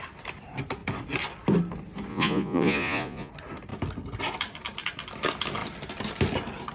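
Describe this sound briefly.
Hard plastic parts of a Haslab proton pack's cyclotron lid clicking, scraping and snapping as hands pry and work them apart.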